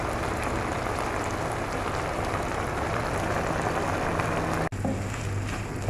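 Chicken pieces and boiled eggs simmering in a dark sauce, a steady dense bubbling sizzle. After a cut about four and a half seconds in, minced meat with spring onions frying in a pan, a lower sizzle with a few knocks from stirring.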